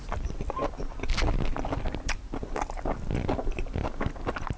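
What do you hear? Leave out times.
Close-miked chewing and eating by hand: a mouthful of rice, boiled pig's feet and passion fruit leaves chewed with many short wet mouth clicks and smacks, and a few longer swells of noise.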